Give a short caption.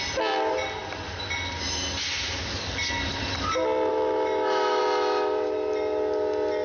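Bilevel passenger cars rolling past on steel rails.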